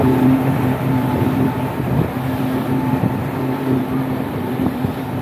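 Speedboat engine running steadily as it tows a parasail, a constant hum, with wind buffeting the microphone.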